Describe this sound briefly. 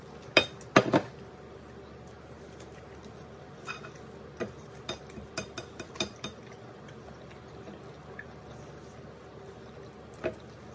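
Eating sounds from fried chicken eaten by hand, with a sip from a glass: scattered wet clicks and smacks over a steady low hum.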